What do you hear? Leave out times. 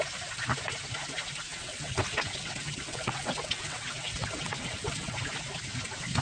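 Peeled bamboo shoots being handled and dropped into a pot of water: scattered light knocks and clicks with some splashing of water, over a steady low background hiss.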